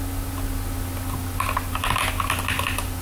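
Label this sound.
keyboard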